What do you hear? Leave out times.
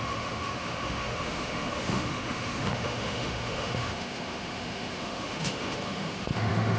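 Coasterdynamix plastic model roller coaster running: a steady electric motor hum from the lift drive, with light clicks and rattles from the train on the plastic track.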